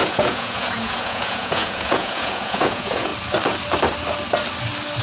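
Minced beef with onions and spices sizzling in a metal pot while a wooden spoon stirs it, with irregular scrapes and knocks of the spoon against the pot over a steady frying hiss.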